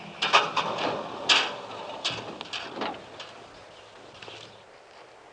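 1956 Ford F-250 pickup's engine running low as the truck stops, fading out about three seconds in, with several sharp clicks and knocks over it.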